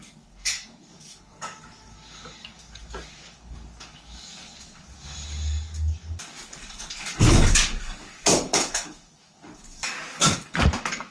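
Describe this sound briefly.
Irregular clicks and metallic knocks of hand work on a small bicycle wheel's freewheel hub, with several sharper knocks spread through.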